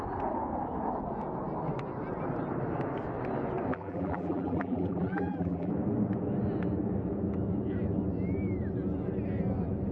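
Jet engines of the five Blue Angels F/A-18 Hornets passing overhead in formation: a loud, steady roar whose pitch falls in the first second, then holds on a steady drone.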